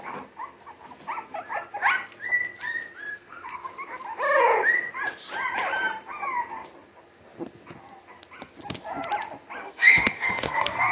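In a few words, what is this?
puppy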